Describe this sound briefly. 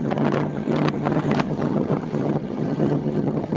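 Cocotaxi's small engine running as it drives along the road, with wind buffeting the microphone and road noise.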